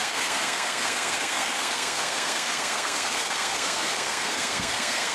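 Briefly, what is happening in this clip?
Steady rush of running water in a large indoor koi pond, an even, unbroken splashing hiss.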